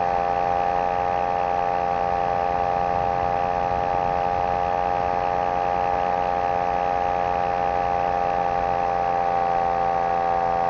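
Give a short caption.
Dragonfly SSDR microlight's engine and propeller running steadily at cruise power in flight, heard from a camera on the wing.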